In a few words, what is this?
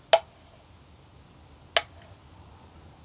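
knock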